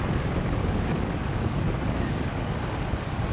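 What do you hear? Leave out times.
Vintage farm tractors' engines running as a line of them drives past on a gravel road, with wind buffeting the microphone.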